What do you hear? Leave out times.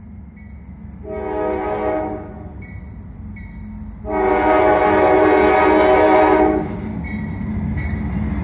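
Railroad crossing bell dinging steadily.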